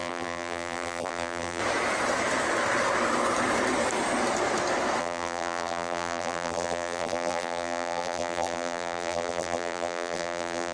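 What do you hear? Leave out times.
Long model freight train rolling past close by: a steady rumble of the wagons' wheels on the track that grows slowly louder, with a few faint light clicks.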